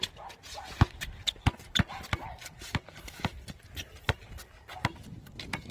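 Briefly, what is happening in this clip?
Basketball dribbled on a concrete sidewalk.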